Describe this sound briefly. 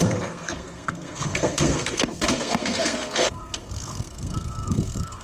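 BMX bike ridden on skatepark asphalt: tyres rolling.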